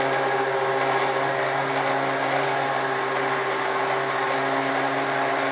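Countertop blender motor running steadily at a constant speed, blending a boiled squash mixture: an even motor hum under a loud whirring hiss.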